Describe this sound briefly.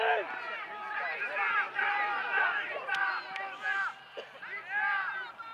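Overlapping shouts and calls from rugby league players and spectators during open play.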